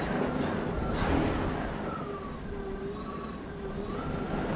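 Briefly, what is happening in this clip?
OpenPPG SP140 electric paramotor's motor and three-blade propeller on a ground run.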